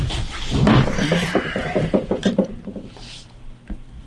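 A man's voice without clear words, over clicks and rustling from the camera being handled. It is loudest in the first two seconds and fades out by about three seconds in.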